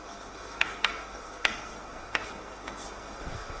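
Chalk writing on a chalkboard: about five short, sharp taps and scratches of the chalk, spaced unevenly.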